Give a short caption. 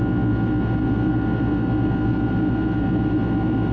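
Rolls-Royce RB211 turbofan engines of a Boeing 767-300 running steadily in flight, heard from inside the cabin over the wing: an even rush of airflow and engine noise with several steady tones held on top, unchanging throughout.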